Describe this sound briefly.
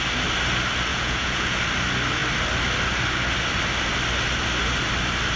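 Small floatplane's propeller engine running steadily: a loud, even drone with a low hum under a broad rushing noise.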